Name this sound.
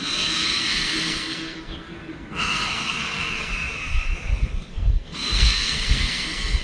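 breathing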